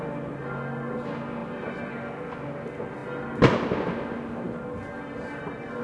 new years eve churchbells+fireworks at midnight+people+atmospheric sounds outdoors 001
new years eve outdoors at midnight: church bells, fireworks, people
ambiance, ambience, ambient, atmo, atmos, atmosphere, background, background-sound, bells, church, field-recording, fireworks, midnight, new-years-eve, outdoor, outdoors, people, ringing, soundscape